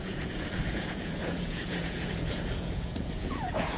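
Wind rumbling on the microphone, with a faint steady low hum underneath.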